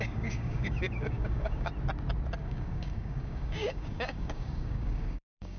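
Low, steady rumble of a car driving, heard from inside the cabin, with faint voices over it. The sound cuts out completely for a moment about five and a half seconds in, and laughter follows.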